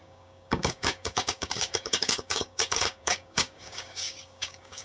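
A deck of Kipper fortune-telling cards being shuffled by hand. A dense run of crisp card snaps starts about a second in and lasts some three seconds, then a few scattered ones follow.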